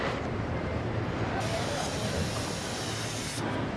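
Assembly-plant floor noise, with a burst of compressed-air hiss from a pneumatic line starting about one and a half seconds in and lasting about two seconds.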